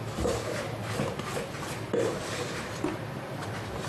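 Thick sponge-cake batter being poured from a stand mixer's metal bowl into a springform pan: soft wet plops and three short knocks, the loudest just after two seconds in.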